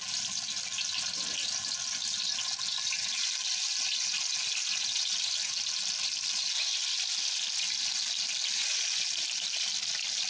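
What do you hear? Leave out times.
Spiced tilapia pieces frying in hot oil in a large black karahi.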